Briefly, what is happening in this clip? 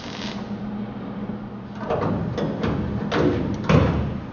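MIG welder plug-welding sheet-steel body panels.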